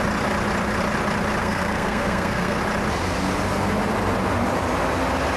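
Road traffic at a city intersection: car engines running steadily, with an engine note climbing steadily in pitch over the second half as a vehicle speeds up.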